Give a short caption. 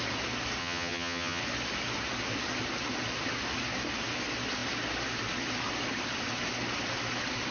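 A creek running: a steady, even rush of water.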